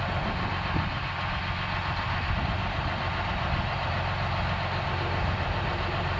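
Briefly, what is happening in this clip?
John Deere 8130 tractor's six-cylinder diesel engine running steadily at idle.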